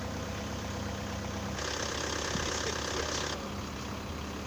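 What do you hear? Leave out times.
Heavy truck engine idling, a steady low hum.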